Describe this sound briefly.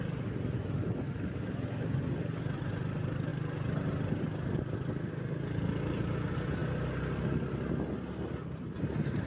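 A motorcycle being ridden, its engine and road noise running steadily, with voices heard at times.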